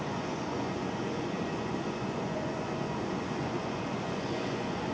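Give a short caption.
Boeing 737-700's CFM56-7B jet engines running at taxi power while the airliner lines up on the runway for takeoff.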